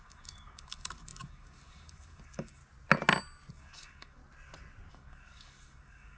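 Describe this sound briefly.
Small handling clicks and clinks from a bottle cap being worked loose with a metal T-wrench and the wrench being set down on a wooden board.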